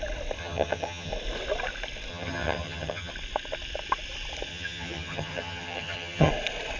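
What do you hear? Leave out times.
Underwater sound heard through a GoPro's housing.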